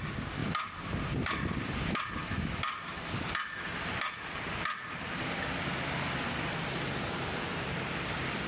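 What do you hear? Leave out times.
Street traffic noise with wind on the microphone: vehicles passing and engines running.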